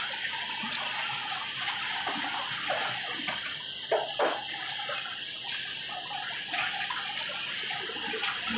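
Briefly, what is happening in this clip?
Steady rush of water, with a few sudden louder knocks scattered through.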